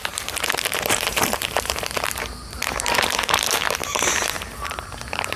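Plastic packet of bone meal crinkling and rustling as it is shaken and squeezed to pour the meal into a pot of soil: a dense run of crackles with a short lull about two seconds in, thinning out near the end.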